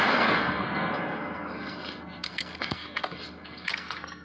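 Zulu 12-gauge breech-loading trade gun firing a black-powder shot shell: a loud boom at the very start that dies away in echo over about two seconds, then a few short sharp clicks.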